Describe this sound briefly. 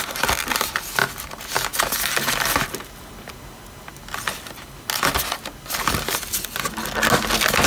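Cardboard and plastic packaging being handled: a paper box slid open, a clear plastic tray crinkling and a folded paper instruction sheet being opened out. Irregular bursts of rustling and crinkling with sharp clicks, broken by short pauses.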